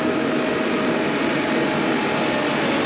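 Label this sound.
tractor engine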